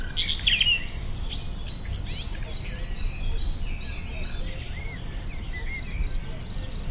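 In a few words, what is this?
birds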